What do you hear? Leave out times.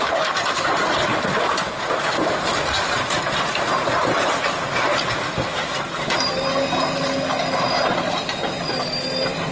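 A JCB backhoe loader's engine running while it demolishes houses, with irregular knocks and clattering of breaking wood and sheet metal.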